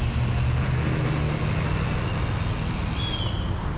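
Steady low rumble and hum of a motor vehicle running, easing a little after about two seconds, with a short high chirp about three seconds in.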